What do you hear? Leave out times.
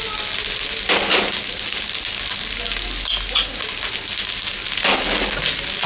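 Rice sizzling as it stir-fries in a hot steel wok, with a metal spoon scraping and clicking against the pan as it is turned.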